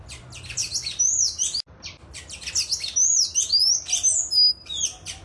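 Sayaca tanager singing: two loud runs of high, squeaky notes with quick rising and falling slurs, the first ending about one and a half seconds in and the second running on until shortly before the end.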